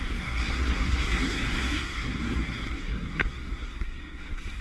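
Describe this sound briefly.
Wind buffeting the microphone with a steady low rumble, over the hiss of skis gliding on snow while kiting.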